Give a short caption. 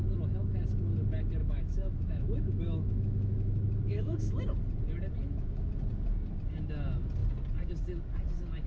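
Steady low hum of a car's engine running, with a person's voice talking over it.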